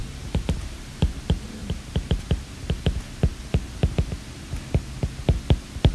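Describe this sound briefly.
Stylus tapping on a tablet's glass screen while handwriting.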